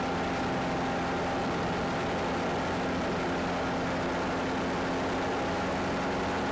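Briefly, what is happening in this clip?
Light sport aircraft (ultralight trike) engine and propeller running steadily close by, loud and unchanging, with a steady hum.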